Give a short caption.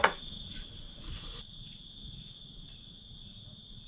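Water bubbling in a bamboo water pipe as smoke is drawn through it, in two spells.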